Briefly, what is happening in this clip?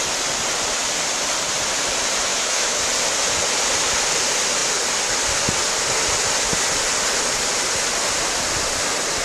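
Fast water rushing steadily through irrigation canals and spilling over the sluice gates.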